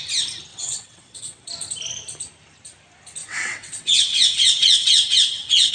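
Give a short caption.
Several birds calling, with scattered short calls and squawks.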